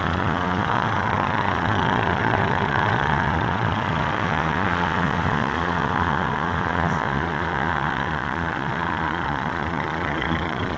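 Distant Spitfire's piston engine, a steady drone as it comes in on approach to land.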